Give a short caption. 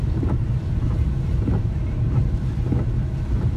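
Steady low rumble of a car driving on wet roads, heard from inside the cabin in typhoon rain.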